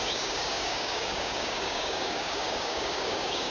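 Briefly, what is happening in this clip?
Steady, even rushing noise of an outdoor nature soundscape.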